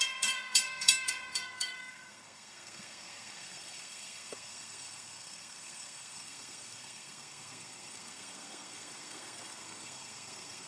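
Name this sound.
crossing bell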